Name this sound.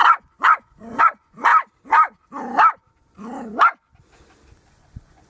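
dog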